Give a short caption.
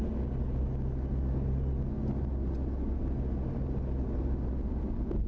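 Toyota Hilux pickup driving in traffic, heard from inside: a steady, loud low rumble of engine and road noise.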